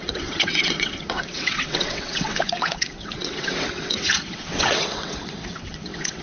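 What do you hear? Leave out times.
Shallow creek water splashing and dripping irregularly as hands stir in it, with a few sharper splashes, over the trickle of the stream.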